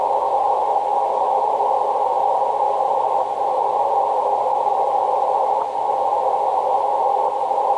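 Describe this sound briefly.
Yaesu HF transceiver receiving a Morse code (CW) signal on the 20-metre band.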